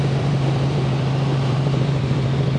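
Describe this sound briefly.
Helicopter in flight heard from inside the cabin.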